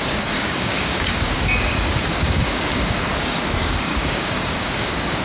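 Steady storm wind and rain hiss, with gusts buffeting the microphone now and then and a few faint, short high tinkling tones.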